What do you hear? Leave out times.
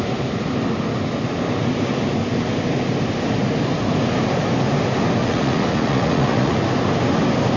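Storm swell breaking onto a sandy beach.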